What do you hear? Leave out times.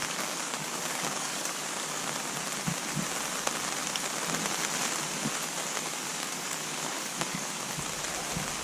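Steady rain falling, an even hiss with a few louder single drops.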